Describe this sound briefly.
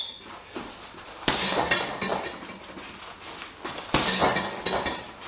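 Boxing gloves punching a Leone heavy bag in quick combinations.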